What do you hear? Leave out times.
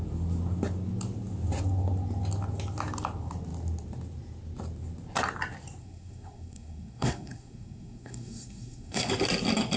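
Hands handling a fishing-line spooling stand and its spool of braided line: scattered small clicks, taps and rattles of plastic and metal parts.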